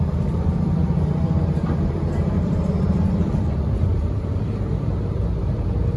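Interior of a 2017 Gillig BRT transit bus under way: engine and drivetrain running with a steady low drone, heard from inside the cabin.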